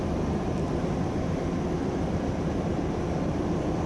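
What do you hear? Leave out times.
Sanyo Electric Railway train running, a steady rail and running noise.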